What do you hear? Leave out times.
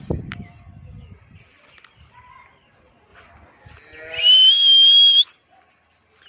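A pigeon keeper gives two loud whistles to call his flying flock of pigeons down to the roost.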